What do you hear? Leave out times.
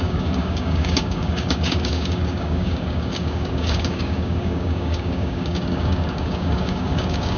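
Leyland Atlantean double-decker bus with an Alexander body, heard from inside the saloon while under way. Its rear-mounted diesel engine runs with its pitch stepping up and down, over scattered body rattles.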